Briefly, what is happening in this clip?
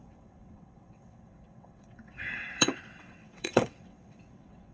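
A drinking glass set down on a wooden table: a short rush of breath.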